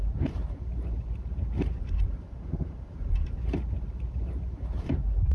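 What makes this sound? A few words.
clicks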